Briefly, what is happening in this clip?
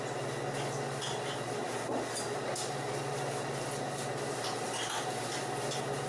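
Silicone spatula folding almond flour into a thick batter in a glass mixing bowl: scattered soft scrapes and light clicks against the glass.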